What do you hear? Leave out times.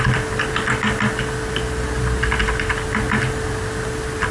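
Computer keyboard typing.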